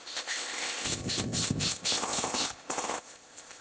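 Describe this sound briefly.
Airsoft rifles firing rapid full-auto bursts.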